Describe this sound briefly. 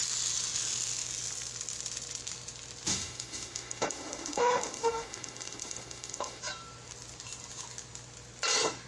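Palappam batter sizzling in a hot appam pan (appachatti) on a gas flame.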